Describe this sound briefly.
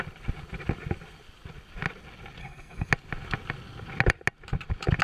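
Mountain bike riding fast down a rocky dirt trail: tyres on loose dirt and stones, and the bike rattling and knocking over bumps.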